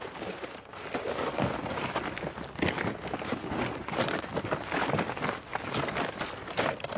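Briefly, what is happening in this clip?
Stiff plastic hull panels of a Backpack Barge folding boat being folded and stacked by hand: irregular rustling and flexing of plastic sheet with several sharp clacks as panels knock together.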